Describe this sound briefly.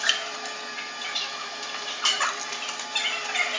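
Workshop noise of hand work on a steel locomotive truck: scattered metallic knocks, clinks and scrapes over a steady hum.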